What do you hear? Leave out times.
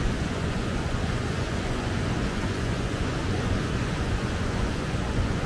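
Wind blowing over the DJI Pocket 2's small built-in microphone: a steady rushing hiss.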